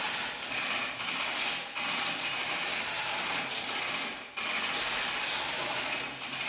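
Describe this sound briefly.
Manual chain hoists rattling and clicking as their hand chains are pulled hand over hand, lifting a boat hull free of its mould. The clatter is nearly continuous, with a few brief pauses.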